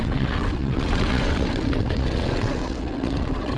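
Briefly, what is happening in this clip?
Mountain bike riding fast down a dirt trail: steady rushing wind on the microphone and tyre roar, broken by frequent short clatters and knocks as the bike runs over bumps.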